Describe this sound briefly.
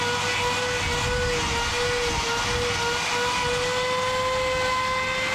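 Angle grinder fitted with a hoof-trimming disc, running at a steady high whine as it grinds back the horn of an overgrown cow claw. The pitch wavers slightly as the disc bites into the hoof.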